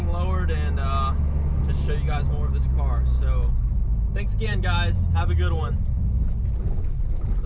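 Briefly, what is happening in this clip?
BMW E46 M3's S54 straight-six, with catless headers and an aftermarket muffler, heard from inside the cabin accelerating hard through the six-speed manual.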